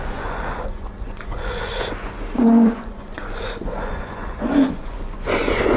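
Maggi instant noodles being slurped and chewed: a series of short, wet sucking slurps, with a longer slurp near the end, and a brief voiced grunt about halfway through.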